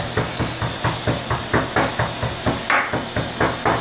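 Wooden spoon knocking and scraping against an aluminium pressure cooker while stirring spiced beef chunks: quick repeated knocks, about five a second, with one louder knock near three seconds in.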